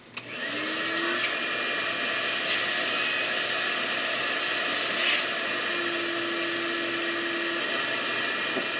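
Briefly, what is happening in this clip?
A few faint knocks.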